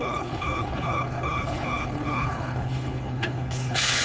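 An Autocar ACX rear-loader garbage truck's backup alarm beeps about two and a half times a second over its running diesel engine, and the beeps stop a little past halfway. Near the end comes a loud, sudden hiss of air from the truck's air brakes as it halts.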